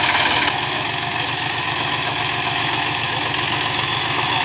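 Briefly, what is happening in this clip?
A small farm tractor's engine running steadily at low speed with an even, rapid firing pulse, growing gradually louder as the tractor approaches.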